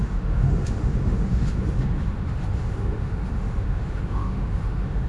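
Steady low rumble of a Lastochka electric multiple unit running at speed, heard from inside the passenger car.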